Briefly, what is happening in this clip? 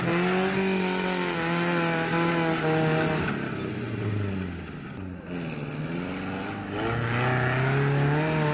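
Suzuki Jimny's engine revving hard under load as it claws up a steep, muddy slope.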